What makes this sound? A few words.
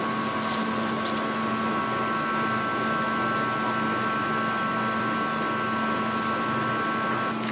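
machine hum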